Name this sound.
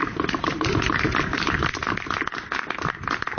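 clatter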